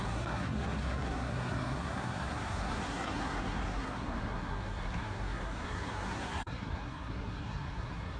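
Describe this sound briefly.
City road traffic.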